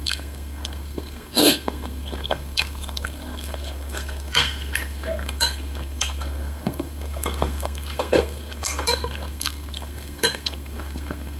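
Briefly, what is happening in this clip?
Close-miked chewing and mouth sounds of someone eating chicken and plantain pepper soup, with scattered sharp clicks of a metal spoon against a ceramic bowl, over a steady low hum.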